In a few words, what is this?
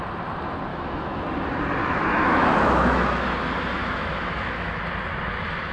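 car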